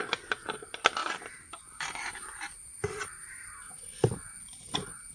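Chunks of raw cassava knocking and clattering as they are tipped and pushed by hand from a perforated aluminium steamer plate into an aluminium pressure-cooker pot, with scattered metallic knocks of the vessels.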